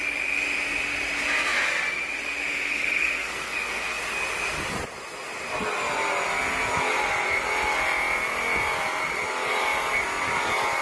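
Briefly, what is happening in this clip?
Power buffer spinning an airway buffing wheel against an aluminum valve cover.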